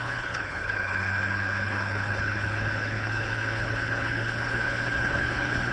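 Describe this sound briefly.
Honda Gold Wing motorcycle engine accelerating through the gears.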